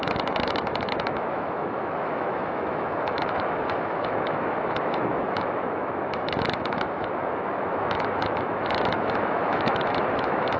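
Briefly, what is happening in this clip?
Off-road vehicle driving over a rutted dirt road: a steady rumble of running gear and road noise, with rapid clatter and knocks throughout as the body and the bonnet-mounted camera bounce over the bumps.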